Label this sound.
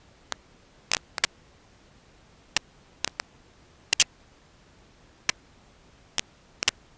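clicks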